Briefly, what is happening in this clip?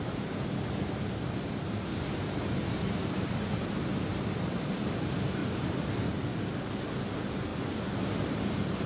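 Steady, even rush of water, with no single drips, splashes or wave swells standing out.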